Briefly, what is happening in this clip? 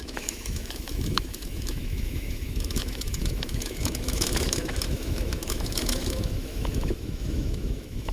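Mountain bike ridden fast downhill on a dirt trail: a steady low rumble of tyres on the ground and air rushing past the rider's camera, with frequent sharp clicks and clatters as the bike rattles over bumps and roots.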